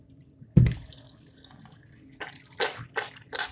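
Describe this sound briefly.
Water from a commercial countertop sink tap running into the ceramic bowl with irregular splashing.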